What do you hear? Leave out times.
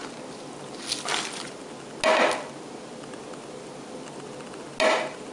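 A ceramic plate knocked against the rim of a plastic trash can to shake food scraps off.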